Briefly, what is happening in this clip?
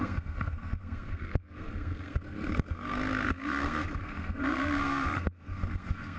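Dirt bike engine revving up and down again and again while being ridden hard on a rough off-road course, with the bike rattling over bumps and wind buffeting the on-board microphone.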